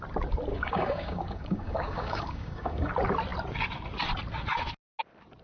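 Kayak paddling: paddle strokes in the water, with knocks and small squeaks from the gear on the plastic hull. The sound cuts off suddenly near the end, and a loud rising tone cuts in at the very end.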